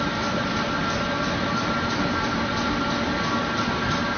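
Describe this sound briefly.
1959 Will MZAK-Fa-H paper ruling machine running steadily, reel to sheet at 110 m/min.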